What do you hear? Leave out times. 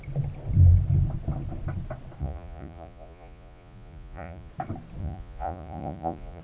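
Underwater sound picked up by a submerged camera: low, uneven rumbling of water moving around the housing.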